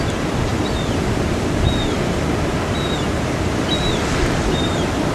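Steady rushing wind noise outdoors. Over it a bird gives a short, thin, high call about once a second, each note dropping in pitch at its end.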